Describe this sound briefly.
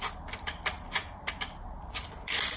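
Clear plastic blister pack crackling and clicking as it is handled and cut open with scissors.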